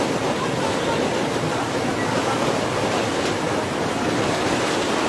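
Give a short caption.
Steady rushing of sea surf breaking against the bridge piers, mixed with the run of a diesel-hauled passenger train crossing the bridge.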